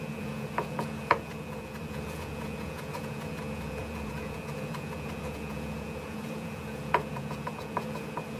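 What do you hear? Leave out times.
Chef's knife chopping garlic on a plastic cutting board.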